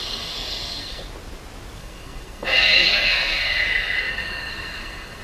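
A man breathing hard during a yoga stretch: a faint breath trailing off near the start, then a long, louder exhale that begins suddenly about two and a half seconds in and fades over about two seconds as he pulls his arms down.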